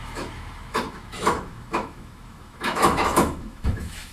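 Short, irregular scraping and rubbing noises of hands handling parts on a wall bed's frame during assembly, about half a dozen strokes with a cluster near the three-second mark.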